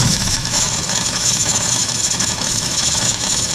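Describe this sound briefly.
Arc welding on the steel blade of a Komatsu D39 dozer: the steady crackling sizzle of the arc.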